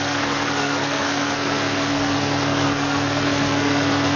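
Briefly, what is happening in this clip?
Tow boat's engine running steadily at towing speed, a constant drone with a steady rushing noise over it.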